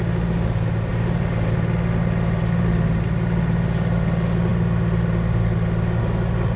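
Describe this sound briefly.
Vehicle engine idling.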